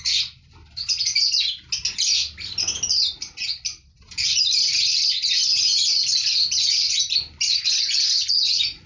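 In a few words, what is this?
lovebird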